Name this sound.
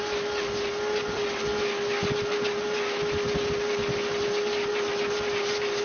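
vacuum cleaner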